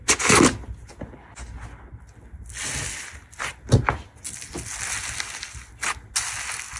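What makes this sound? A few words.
slime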